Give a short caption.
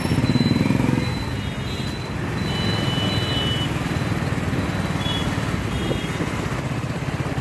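Road traffic heard from a moving vehicle: a steady low rumble of engines and tyres, with short horn toots from cars and motorbikes now and then.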